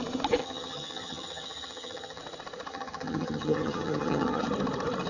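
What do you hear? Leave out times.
Underwater sound heard through a camera housing.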